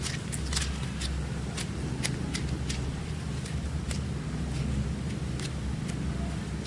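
Grainy green glitter slime being squeezed and kneaded by hand, giving faint, irregular crackles and clicks as it folds and pulls apart.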